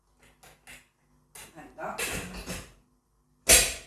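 Stainless-steel pressure cooker lid being fitted onto its pot: a few light clicks, a longer stretch of metal handling, then one loud sharp clack near the end as the lid's clamps snap shut.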